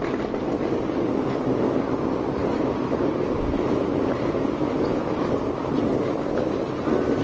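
A train running on the track close by, a loud steady rumble with faint ticks over it.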